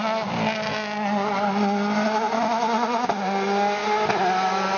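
Opel touring race car accelerating hard, its engine note climbing and then dropping sharply with upshifts about three and four seconds in.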